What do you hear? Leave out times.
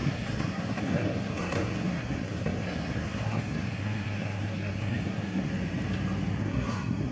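Komatsu PC200 hydraulic excavator's diesel engine running steadily as its bucket digs into broken asphalt.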